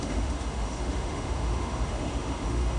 Anderlecht, Belgium - Quiet by the community garden
In this part of Brussels one walks thought a fast changing succession of sonic places, streets, hidden cul-de-sacs, closed gardens, cobbles, open spaces and busier. This one of the quietest spots. Even the gravel of the path makes little sound when you walk.
15 October 2016, 16:25